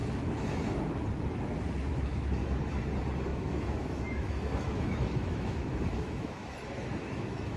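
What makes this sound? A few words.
freight train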